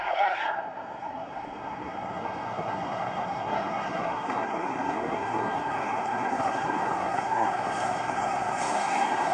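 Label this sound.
steam locomotive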